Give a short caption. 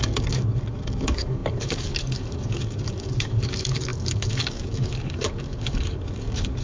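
Hands pulling out bundles of hookup wire and unplugging connectors and circuit boards: irregular small clicks, taps and rattles of wire and plastic, over a faint low hum.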